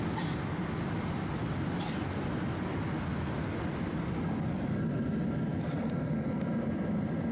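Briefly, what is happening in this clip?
Steady cabin noise of a Boeing 777 airliner in flight: the drone of airflow and engines.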